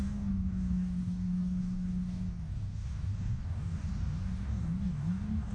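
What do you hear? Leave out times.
Yamaha jet ski engine running under way.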